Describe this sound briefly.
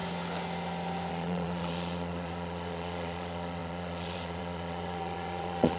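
A vehicle engine idling with a steady hum.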